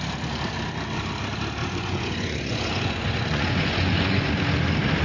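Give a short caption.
Sonalika DI-50 RX tractor's diesel engine running steadily under load as it pulls a rotary tiller through a flooded, muddy paddy field.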